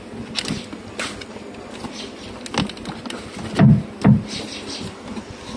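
Scattered small clicks, taps and rustles of hands handling a plastic power-window switch unit and its wiring harness, with two louder knocks a little past halfway.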